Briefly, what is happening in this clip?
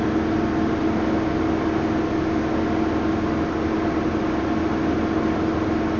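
Steady machine hum with a constant low tone over a faint even hiss, unchanging throughout.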